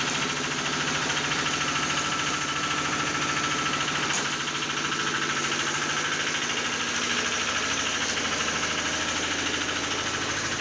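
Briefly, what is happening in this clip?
Small stationary engine running steadily at a constant speed, driving a chopper machine.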